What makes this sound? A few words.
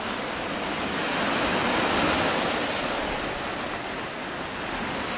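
sea waves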